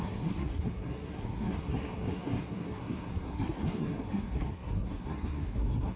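Merseyrail Class 508 electric multiple unit pulling away, its wheels knocking irregularly over the rail joints under a steady rumble, with a faint steady tone above it.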